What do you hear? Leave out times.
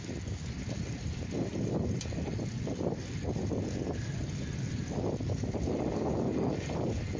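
Wind buffeting a phone's microphone and tyres rolling on asphalt while riding a bicycle: a steady low rush that swells now and then, with no engine sound.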